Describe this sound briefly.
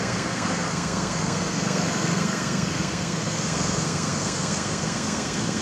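Road traffic.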